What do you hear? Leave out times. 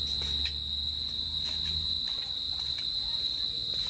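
Crickets chirring in one continuous, steady high-pitched drone, loud enough to ring in the ears.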